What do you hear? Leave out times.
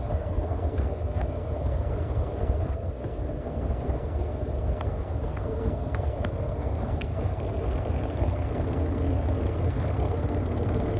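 Motorcycle running steadily at highway cruising speed, heard from the bike itself: a constant low engine rumble under wind and road noise.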